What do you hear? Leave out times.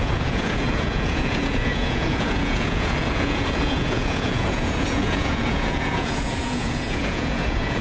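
Freight train cars rolling past on the rails in a steady, continuous rumble with clickety-clack from the wheels. A faint high squeal from the wheels drifts in and out.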